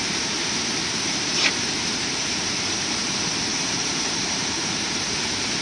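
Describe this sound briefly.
Floodwater from a creek over its banks rushing steadily, a dense, low-heavy rush of water.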